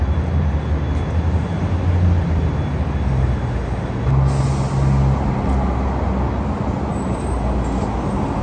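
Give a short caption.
City traffic with MBTA buses and a truck running past, a steady low engine rumble, and a brief hiss of air brakes a few times.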